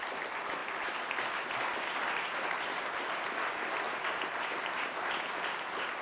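A large seated audience applauding steadily, the clapping breaking out sharply as the speaker pauses.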